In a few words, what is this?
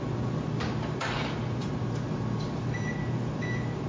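oven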